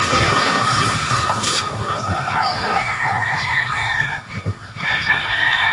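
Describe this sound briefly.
Chickens clucking, with a rooster crowing.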